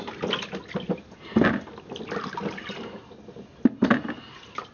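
Water sloshing and splashing as hands rub and shift peeled potatoes in a plastic bucket of water, rinsing them after machine peeling, with a few sharp knocks of potatoes against each other and the bucket.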